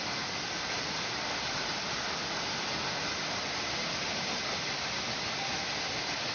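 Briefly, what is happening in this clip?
Steady machinery din of a jute mill.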